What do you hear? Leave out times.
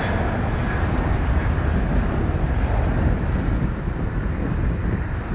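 Jet rumble from a Boeing 767-300's two turbofan engines at takeoff thrust as the airliner climbs away, a steady deep roar with no single events.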